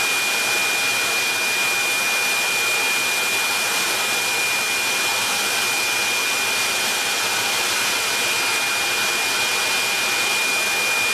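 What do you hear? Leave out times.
Spray gun on an air hose spraying catalyzed conversion varnish: a loud, steady rush of air and spray.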